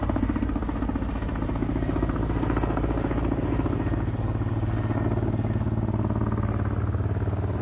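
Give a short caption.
Ka-52 'Alligator' attack helicopter flying past low: a steady, rapid beat of its coaxial rotors over the engine hum.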